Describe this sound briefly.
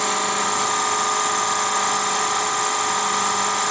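Milling machine running with a small end mill cutting a lengthwise spline groove into a metal shaft: a steady high-pitched whine of the spindle and cutter, unchanging throughout.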